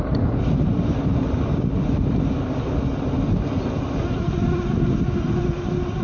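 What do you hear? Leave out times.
Wind noise on the microphone of a camera mounted on a moving bicycle, mixed with the steady noise of its tyres rolling on an asphalt road.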